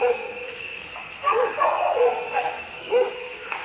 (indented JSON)
{
  "title": "三角崙, Yuchi Township, Nantou County - Frogs chirping and Dogs barking",
  "date": "2016-04-19 18:44:00",
  "description": "Frogs chirping, Sound of insects, Dogs barking\nZoom H2n MS+XY",
  "latitude": "23.93",
  "longitude": "120.90",
  "altitude": "767",
  "timezone": "Asia/Taipei"
}